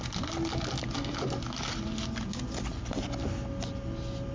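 Light clicks and rustles from a trading card being handled by hand: a scatter of small, irregular ticks.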